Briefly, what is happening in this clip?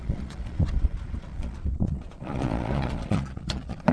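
Plastic hull of a Sun Dolphin American 12 jon boat scraping and sliding over a pickup's bed and tailgate as it is pulled out onto a wooden dolly.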